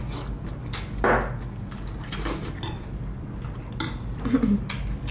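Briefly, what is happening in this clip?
Two people eating noodle soup: chopsticks and spoons clinking and scraping against ceramic bowls, rice noodles slurped, and chewing, in scattered short clicks and smacks.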